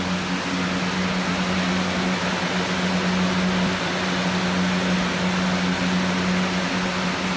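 Air conditioner running: a steady low hum under an even rush of blowing air.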